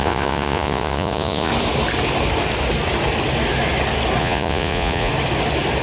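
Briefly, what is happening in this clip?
Steady rush of water flowing past a concrete weir's pillars.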